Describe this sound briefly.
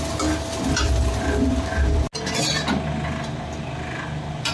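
A metal cooking utensil clinking and scraping against a metal pan in sharp, irregular strokes while food is stirred, with a light sizzle of frying underneath.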